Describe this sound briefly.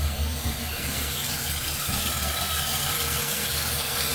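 Toilet tank refilling through a newly installed universal fill valve.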